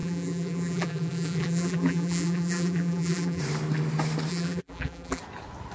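A steady low hum runs under footsteps on a gravel path, then cuts off suddenly about four and a half seconds in. After that, quieter scattered steps and knocks on the gravel are heard.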